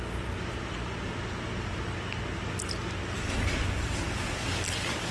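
Steady low room hum with a few faint clicks, cutting to silence for a moment near the end.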